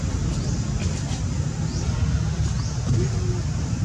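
Outdoor ambience: a steady low rumble with short, high rising chirps repeating every second or so. About three seconds in comes a brief sudden sound, followed by a short low call.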